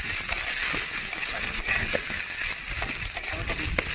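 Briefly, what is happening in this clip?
Shellfish frying in hot oil in a pan: a steady sizzle with clinks and scraping as the shells are stirred.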